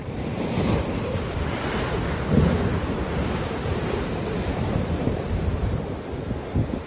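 Storm waves breaking against a harbour sea wall: a loud surf roar with hissing spray, the biggest crash about two and a half seconds in. Strong wind buffets the microphone throughout.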